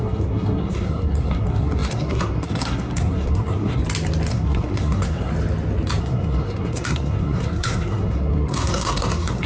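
Crisp gol gappa (pani puri) shells being cracked open with fingers: scattered small, sharp cracks and crunches, coming closer together near the end, over a steady low hum.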